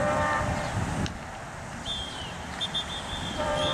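A horn sounds with a steady, unwavering note that ends about half a second in and comes back briefly near the end. Under it runs a low rumble of wind on the microphone.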